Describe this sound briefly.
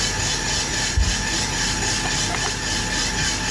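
Aillio Bullet R1 V2 coffee roaster running mid-roast: the drum turns with the beans tumbling inside while the fan runs, a steady mechanical sound with a fine, even pulse.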